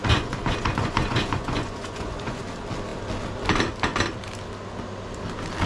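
Serrated bread knife sawing through the hard crust of a sourdough loaf, in uneven bursts of short crackling scrapes.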